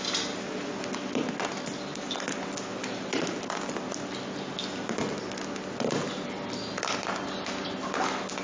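Flakes of crumbling ceiling plaster dropping onto a pillow and floor, each landing as a light tap, irregularly about once a second, over a faint steady hum.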